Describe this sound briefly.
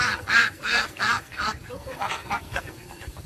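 A mixed flock of farmyard geese, ducks and chickens calling together while being fed, with repeated honking and quacking.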